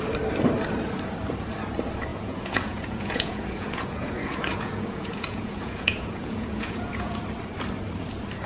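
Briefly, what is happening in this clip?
Soft eating sounds: meat being pulled by hand off a whole chicken cooked in kacchi biryani and chewed. Scattered small clicks sound over a faint steady hum.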